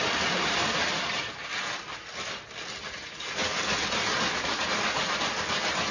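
Ice cubes and ice cream rock salt rattling inside a zip-top plastic bag shaken by hand, a smaller bag of ice cream mix inside it, to freeze the mix into ice cream. The shaking eases from about one and a half seconds in for a couple of seconds, then picks up again.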